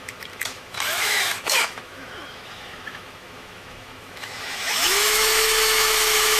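Cordless drill spinning up about four and a half seconds in and then running at a steady pitch as it drills into a steel bracket. Before it starts there are a few short clicks and a knock, about one and a half seconds in.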